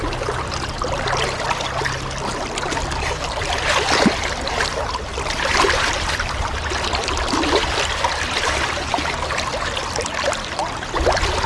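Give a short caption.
Flowing river water, with small splashes and sloshing as a brown trout is handled in a rubber landing net held in the current.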